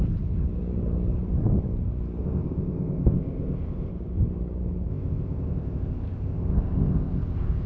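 Wind buffeting the camera microphone: a steady low rumble with a faint low hum underneath.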